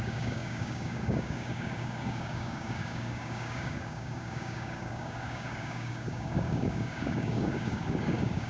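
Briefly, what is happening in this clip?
Farm diesel engine running at a steady pitch, with wind buffeting the microphone in irregular gusts.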